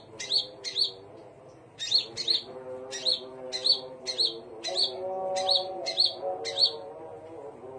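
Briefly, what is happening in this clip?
Crimson sunbird (sepah raja) calling.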